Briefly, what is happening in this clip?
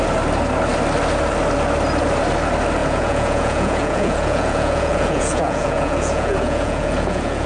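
Water rushing steadily through the open sluices of a canal lock's upstream gates as the lock fills, with the boat's engine running underneath.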